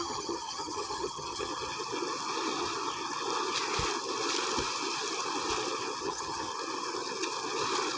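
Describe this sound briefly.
Tubewell water gushing steadily from its outlet pipe into a concrete tank, a continuous rushing and churning splash.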